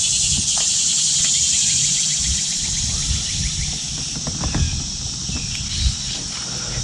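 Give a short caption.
Steady high-pitched drone of a summer insect chorus, with a few scattered clicks.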